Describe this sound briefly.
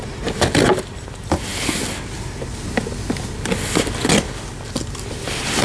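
Cardboard shipping box being handled and turned over: scattered knocks and clicks.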